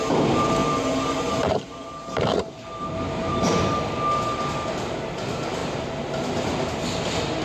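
A machine running with a steady hum and a few held tones, broken by several short, loud bursts of noise in the first four seconds.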